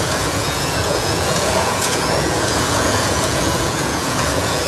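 Several 1/32-scale slot cars running laps: a steady whir of small electric motors and tyres on the track, with a few faint rising whines as cars speed up. A couple of short clicks about two seconds in.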